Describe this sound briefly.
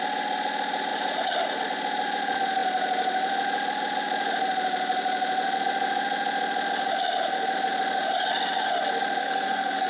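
Steady electric whine of the BA-1 autonomous underwater vehicle's thruster motors, wavering slightly in pitch.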